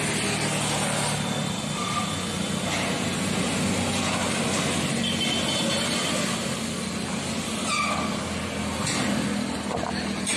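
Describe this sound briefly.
Maruti Suzuki Eeco van's engine running at low speed as the van rolls down a steel loading ramp off a car-carrier truck and onto gravel.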